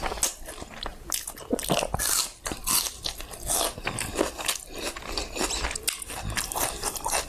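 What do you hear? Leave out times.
Close-miked chewing and biting of hand-fed mouthfuls of rice with chickpea curry, made up of many small mouth clicks and crunches.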